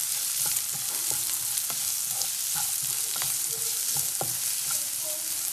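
Chopped onions frying in hot oil in a kadai, a steady sizzle, while a wooden spatula stirs them with scattered scrapes and light taps against the pan.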